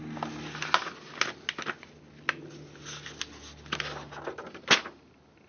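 Pages of a paper instruction manual being turned and handled: a run of crisp rustles and crackles, the loudest a sharp paper swish about four and a half seconds in.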